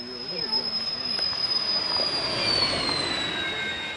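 Racing sailplane making a high-speed finish pass with no engine: a high airflow whistle that drops in pitch as the glider goes by, over a rush of air that swells and fades, loudest about three seconds in.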